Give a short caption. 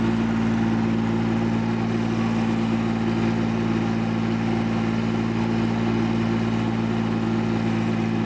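Compact 4x4 diesel farm tractor's engine running at a steady speed as the tractor drives along, heard close up from the driver's seat.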